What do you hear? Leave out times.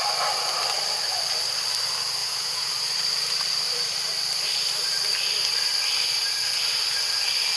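Steady, high-pitched chorus of forest insects.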